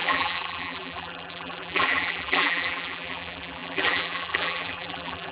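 Rotary die cutter running: a steady low hum with sharp knocks that come in pairs, about half a second apart, roughly every two seconds.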